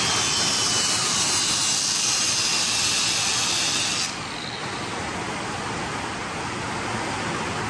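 Rain coming down, heard as an even hiss. A louder, higher hiss over it cuts off suddenly about four seconds in, leaving the softer rain noise.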